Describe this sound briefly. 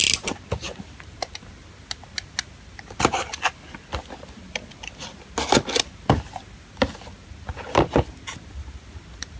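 Hands handling a small cardboard figure box: scattered sharp clicks and snips as scissors cut the box open.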